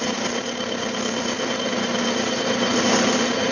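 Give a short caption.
Clausing metal lathe running steadily at about 700 rpm while a single-point tool takes a slow finishing cut in the V-groove of a pulley, with a steady hum and several even tones.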